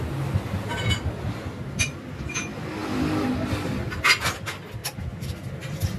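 Workshop background: a steady low rumble with a handful of sharp metallic clicks and clinks, the loudest about four seconds in, as metal is handled around the welding stand.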